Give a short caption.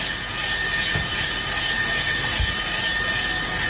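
Aillio Bullet R1 V2 coffee roaster running with coffee beans tumbling in its turning drum: a steady hiss and rattle.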